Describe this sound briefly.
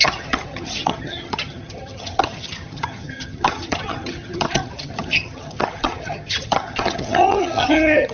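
One-wall paddleball rally.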